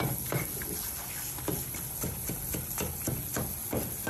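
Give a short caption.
Water spraying from a kitchen faucet's spray head onto a whole fish on a plastic cutting board, with runs of quick scraping strokes as a cleaver scales the fish under the stream.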